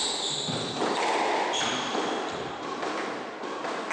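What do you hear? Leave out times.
Squash rally: the rubber ball is struck by rackets and hits the court walls in repeated sharp, echoing knocks, mixed with short high squeaks of shoes on the wooden court floor.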